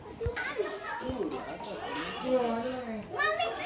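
Children's voices, talking and calling out, with a couple of short low thumps in the first second and a half.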